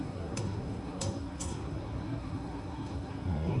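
A plastic headlight housing being worked by hand while a screw is turned out, giving a few small sharp clicks in the first two seconds over a steady low room hum.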